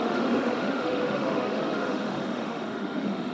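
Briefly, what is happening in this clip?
Alstom Citadis street tram running past on its rails.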